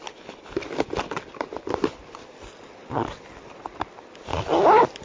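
Close handling noise of fly-fishing tackle in gloved hands: rustles and light clicks, with a short rising squeak-like sound near the end, the loudest moment.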